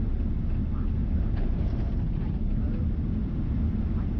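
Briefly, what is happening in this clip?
Steady low rumble of a Boeing 777-300's engines and airframe heard from inside the passenger cabin while the airliner taxis.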